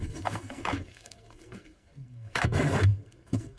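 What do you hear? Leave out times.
Plastic toy guns handled in and against a cardboard box: several short knocks and scrapes of hard plastic on cardboard.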